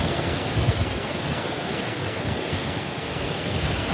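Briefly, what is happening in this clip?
Sea waves breaking and washing over rocks in a narrow coastal gorge: a continuous rushing surf that swells and eases gently.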